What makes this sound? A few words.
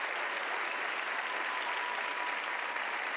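applause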